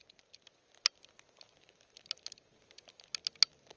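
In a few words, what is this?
dirt bike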